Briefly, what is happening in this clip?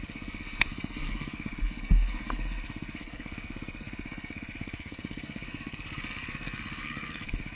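Husqvarna 250 TC motocross bike's engine after a crash.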